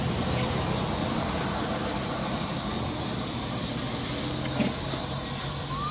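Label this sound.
monkey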